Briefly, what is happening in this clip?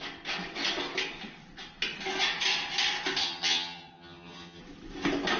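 Stainless steel Solo Stove heat deflector being handled while a leg clip is worked into its slot: a run of irregular light metal clicks, taps and scrapes.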